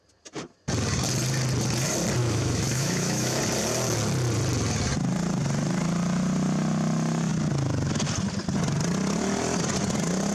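Poulan Pro riding lawn mower's Briggs & Stratton engine running hard off-road. It starts about half a second in after a few clicks, and its pitch rises and falls again and again as the throttle and load change.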